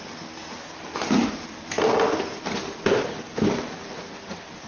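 Cardboard shipping box being torn open by hand: several short rips and crackles of cardboard, with a sharp snap about three seconds in.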